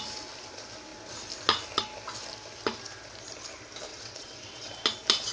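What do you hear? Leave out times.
A hand mixing and squeezing soft ragi flour dough with chopped onion and other bits in a metal pot.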